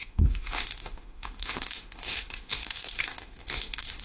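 Crinkling and tearing of a trading-card pack's foil wrapper being torn open by hand, in a run of irregular short crackles. A soft thump near the start.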